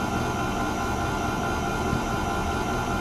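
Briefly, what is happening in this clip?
Electric stand mixer running steadily as it mixes cookie dough, a constant motor whir with several steady tones.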